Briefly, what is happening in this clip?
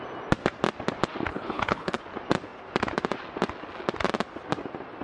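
Aerial fireworks shells bursting with sharp bangs over crackling.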